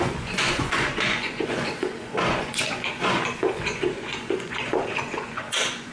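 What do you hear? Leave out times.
A metal fork clinking and scraping against a plate as rice is shovelled from it into the mouth, a run of short sharp clicks and clinks.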